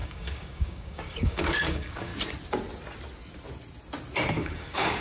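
Metal security screen door and front door being unlatched and opened: scattered clicks, taps and rattles of the handle and latch, then a louder knock right at the end.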